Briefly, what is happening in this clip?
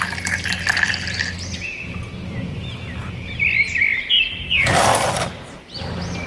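Small birds chirping in quick runs of short notes, on and off, over a steady low hum.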